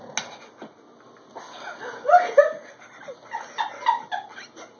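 A frightened calico cat, arched and puffed up, giving short defensive yowls, the loudest two coming about two and a half seconds in.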